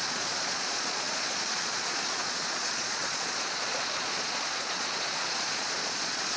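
Waterfall rushing and splashing down a rock face close by: a steady, unbroken rush of water.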